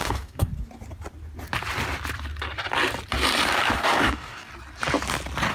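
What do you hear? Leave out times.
A padded mailing envelope being crumpled and torn open.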